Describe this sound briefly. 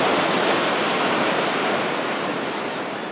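Ocean waves breaking and washing up a beach in two surges.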